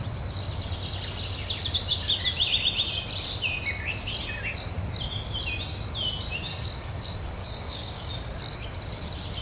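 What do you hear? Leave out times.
Outdoor natural ambience: birds chirping and trilling on and off.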